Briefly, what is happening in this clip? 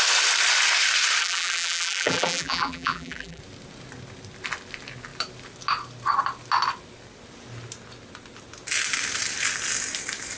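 Beaten egg sizzling as it is poured into a hot oiled rectangular tamagoyaki pan for a rolled omelette.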